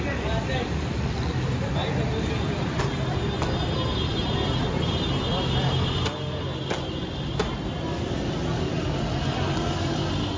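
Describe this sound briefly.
Barefoot taekwondo kicks slapping a handheld kick paddle.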